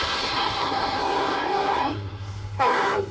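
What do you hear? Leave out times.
Diesel locomotive air horn sounding a long series of blasts for a grade crossing, mostly long with a few short ones, as a chord of several steady tones. Under it runs the steady low rumble of the loaded tank train.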